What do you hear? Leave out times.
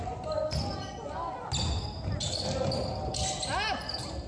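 A basketball bouncing on a hardwood gym floor as it is dribbled during a game. Voices from players and spectators echo in the hall.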